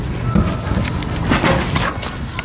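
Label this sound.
handling noise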